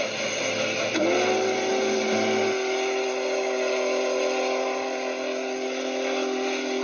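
Steam locomotive whistle of Union Pacific Big Boy No. 4014 sounding one long chord. It slides up into pitch about one and a half seconds in and is held for about six seconds. It is heard through a laptop's speaker.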